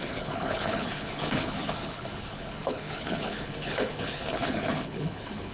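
Wooden spoon stirring cauliflower and potatoes into sizzling masala in a pressure cooker, with three sharp knocks of the spoon against the pot.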